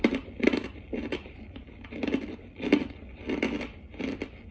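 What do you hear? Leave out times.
Close-up crunching and chewing of hard, powdery cornstarch chunks.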